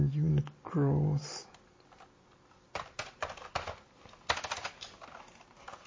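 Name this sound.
keyboard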